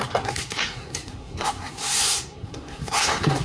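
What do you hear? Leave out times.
Small screwdriver backing out the bottom-cover screws of an ASUS X502 laptop: a run of light clicks and ticks, with a few sharper knocks as screws and the plastic case meet the wooden table.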